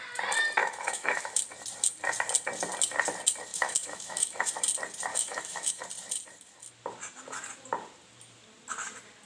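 Stone grinding slab and stone roller (sheel-nora) crushing poppy seeds and green chillies into posto paste: rapid rhythmic scraping strokes, about four or five a second. The strokes stop about six seconds in, and a few single scrapes follow.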